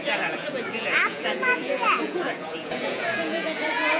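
Background chatter of several people talking at once in a hall, with two brief high-pitched voice sounds about a second and two seconds in.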